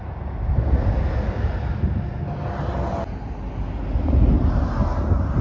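Wind buffeting the phone's microphone in uneven gusts over the low rumble of lorries on the highway.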